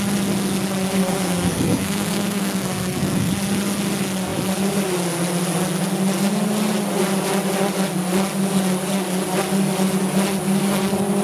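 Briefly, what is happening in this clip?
Camera drone's propellers and motors humming steadily close to the microphone, with a high whine above.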